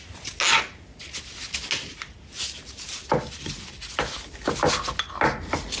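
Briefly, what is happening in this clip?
Scattered metal clinks, knocks and scrapes as a Multifix quick-change tool post is taken apart by hand.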